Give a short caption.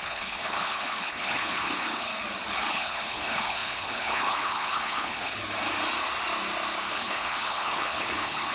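Electric core drill running steadily as its water-fed core bit grinds into concrete.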